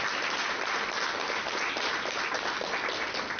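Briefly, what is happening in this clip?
Audience applauding: a dense round of clapping that starts abruptly.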